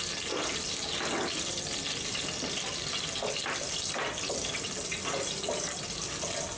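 Whole cardamom pods, cinnamon pieces and a bay leaf sizzling in hot oil in a steel pan: a steady frying hiss with sharp crackles and pops scattered through it. In the second half a wooden spatula stirs the spices against the pan.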